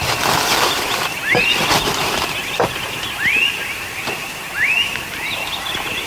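Dusk bush sounds: an animal repeats a short call that sweeps up and drops back, about every second and a half, over a faint steady high insect hum. A few sharp clicks sound in the first half.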